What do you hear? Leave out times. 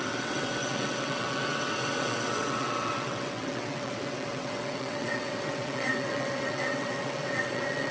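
Five-axis CNC mill cutting a Ti-6Al-4V titanium blisk with a roughing ball end mill under flood coolant: a steady machining whine of several tones over the hiss of coolant spray.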